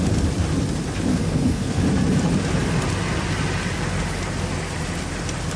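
Heavy rain pouring down in a storm, a dense steady hiss, with a low rumble that swells near the start and again about one and a half seconds in, then eases.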